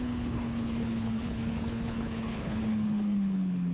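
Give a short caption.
Kawasaki Z1000's inline-four engine breathing through a full Arrow exhaust system, running hard through the gears on the road.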